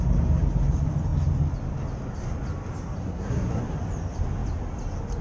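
Low rumble of passing street traffic that fades out after about a second and a half, leaving a steady street background with repeated short high chirps over it.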